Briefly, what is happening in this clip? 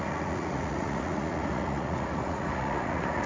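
Steady engine and road drone from inside a moving truck cab cruising at an even speed.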